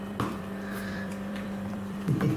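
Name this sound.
hand tapping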